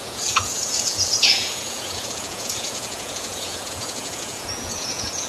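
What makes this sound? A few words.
bird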